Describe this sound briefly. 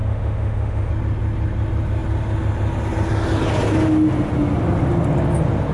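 Semi truck driving at highway speed, its engine and tyres giving a steady low rumble from a camera mounted outside the cab.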